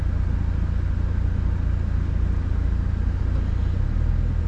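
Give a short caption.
Subaru WRX being driven, a steady low engine and road rumble.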